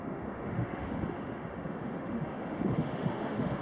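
Small surf waves washing over the shallows, with wind noise on the microphone, and a few short splashes about three seconds in.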